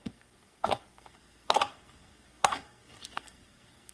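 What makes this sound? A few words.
slime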